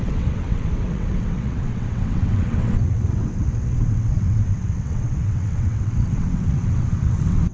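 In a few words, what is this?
wind noise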